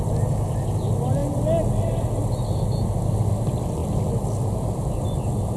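Outdoor field ambience: a steady low rumble with faint, distant voices of players calling out, strongest about one to one and a half seconds in.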